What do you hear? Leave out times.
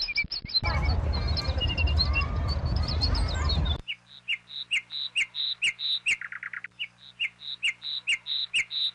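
Small birds chirping and twittering in quick, repeated high calls.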